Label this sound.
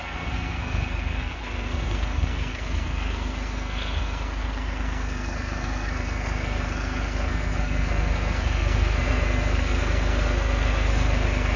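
truck engine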